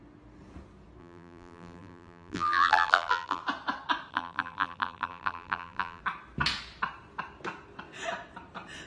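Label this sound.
laughter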